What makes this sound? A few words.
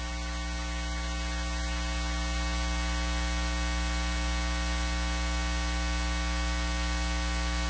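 electrical hum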